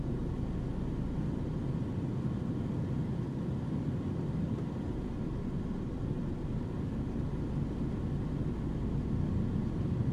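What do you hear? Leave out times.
Diesel engine of a Nissan Diesel UA city bus with Fuji Heavy Industries 7E body (KC-UA460HSN) running steadily.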